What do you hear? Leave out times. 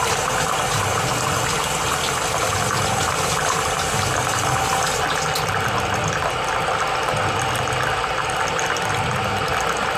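FunHom 3L instant hot water dispenser pouring a thin, steady stream of hot water into a ceramic mug.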